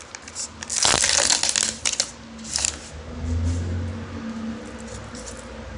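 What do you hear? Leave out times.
Trading cards being handled on a table.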